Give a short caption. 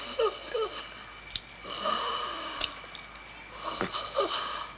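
Labored, wheezing breaths of an unconscious injured person.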